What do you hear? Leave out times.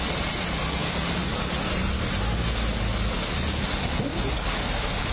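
Cars and a motorbike driving through deep floodwater: a steady rush of splashing water over a low rumble of engines.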